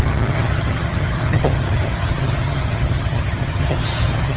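Steady low rumble of road traffic, with trucks and cars passing on an elevated highway overhead.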